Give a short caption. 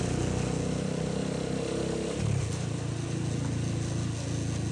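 Motorcycle engine running while riding through city traffic, its pitch shifting up and down with the throttle.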